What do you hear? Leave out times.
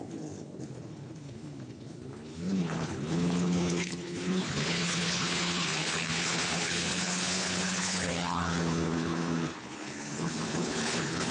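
Four-stroke single-cylinder sport quad engines revving hard through the gears as they pass, the pitch climbing and dropping back with each shift.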